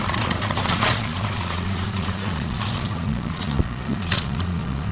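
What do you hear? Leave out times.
Hyundai 140 excavator's diesel engine running steadily while its bucket breaks up a brick shed.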